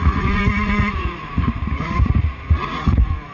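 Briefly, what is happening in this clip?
Motocross dirt bike engine revving hard and easing off again and again, its pitch climbing and dropping with each throttle roll-on and gear change, with wind rumble on the microphone.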